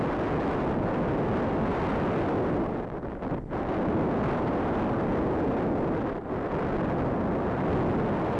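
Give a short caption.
Loud, steady rush of wind buffeting the microphone of a head-worn camera while skiing downhill, with skis running over the snow underneath.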